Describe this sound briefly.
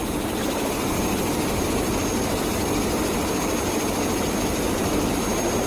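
Tour helicopter's turbine engine and rotor running: a loud steady rush of noise with a thin high whine over it.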